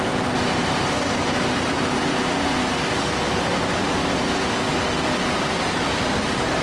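Steady rushing noise of running machinery with a faint hum, holding an even level throughout.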